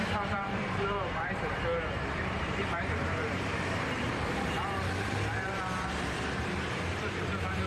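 Steady street traffic noise, with a person's voice faintly heard over it.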